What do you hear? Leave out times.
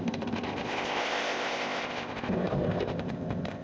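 Aerial fireworks going off.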